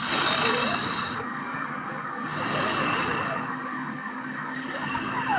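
A person breathing close to the microphone: three hissing breaths, each about a second long, spaced a couple of seconds apart, over a faint steady hum.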